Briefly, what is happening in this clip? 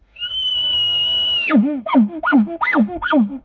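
Elk bugle call blown through a bugle tube: a low note that rises and bends down.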